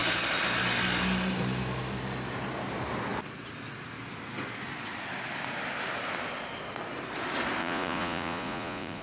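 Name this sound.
van engine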